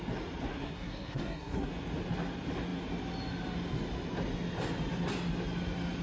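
New York City subway A train approaching the station, growing a little louder toward the end, with a steady hum and several sharp clacks as the wheels cross rail joints.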